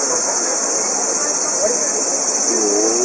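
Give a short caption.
Steady high-pitched chorus of insects shrilling without a break.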